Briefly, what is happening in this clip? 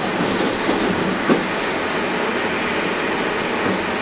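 Train running, heard from the driver's cab: a steady rumble of the running gear.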